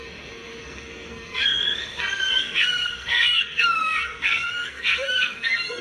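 A bird calling over and over in harsh squawks, about two calls a second, starting about one and a half seconds in, over a faint steady hum.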